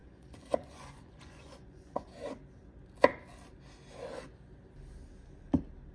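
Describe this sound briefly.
Knife chopping aloe vera gel on a wooden cutting board: sharp blade knocks at irregular intervals.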